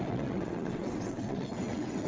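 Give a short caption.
An EMD SD40-2 locomotive's Nathan K5LA five-chime air horn sounds several blasts as the train passes.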